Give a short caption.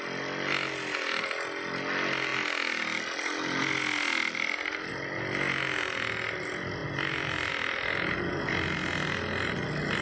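Electric grinder running with a rubber shock-absorber bushing pressed against its grinding wheel to trim it down. The motor's pitch wavers up and down as the pressure on the wheel changes.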